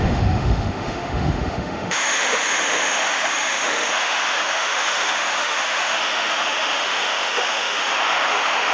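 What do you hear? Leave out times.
A steady low rumble and rushing noise.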